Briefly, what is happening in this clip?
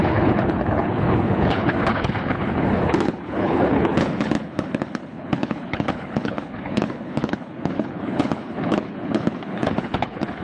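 Aerial fireworks display: shell bursts bang one after another over a continuous crackling wash.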